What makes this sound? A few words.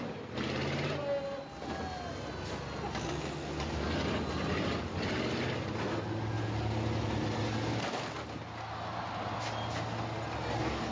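bus engine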